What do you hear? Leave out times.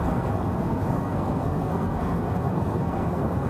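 Steady road and engine noise inside a moving car's cabin in highway traffic.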